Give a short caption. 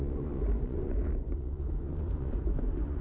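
Wind buffeting the microphone of a handlebar-mounted camera on a road bike riding along asphalt.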